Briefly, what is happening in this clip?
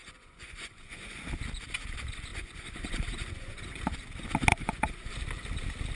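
Mountain bike descending a dirt woodland trail: wind rushing over the microphone and the tyres rumbling over the ground, with sharp knocks and rattles from the bike over bumps.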